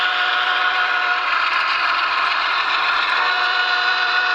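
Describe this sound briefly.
Diesel train sound: a steady rumble of a passing freight train.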